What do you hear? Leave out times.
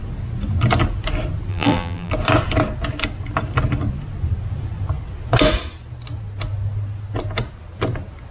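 Steel gears, shafts and the shift selector plate of a ride-on mower gearbox clicking and clinking as they are fitted together by hand in the cast housing: irregular sharp metallic clicks, a few louder knocks among them.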